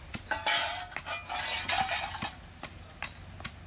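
Metal cooking pots and utensils clinking and scraping, with a louder clatter from about half a second to two and a half seconds in.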